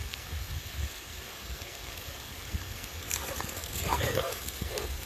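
Steady hiss of light rain with a low wind rumble on the microphone. From about three and a half seconds in, a few faint short sounds rise briefly over it.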